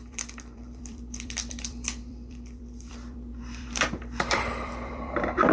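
Light crinkling and scattered small clicks of a chocolate bar's wrapper and a broken-off piece being handled at a table, over a steady low hum, with a brief vocal sound near the end.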